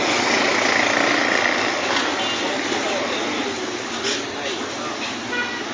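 Roadside traffic: passing vehicles' engines and tyres, with a few short horn toots.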